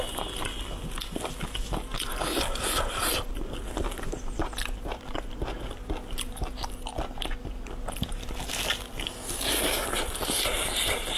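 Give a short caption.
Close-miked eating: a person biting, tearing and chewing braised meat, a dense, continuous run of small mouth clicks and smacks.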